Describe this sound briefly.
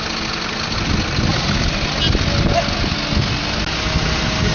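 Diesel engine of a Sany truck-mounted crane running steadily while it lifts a load.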